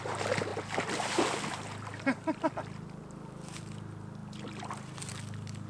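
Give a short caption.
A hooked common carp thrashing and splashing in shallow water at the bank: a rush of splashing early on.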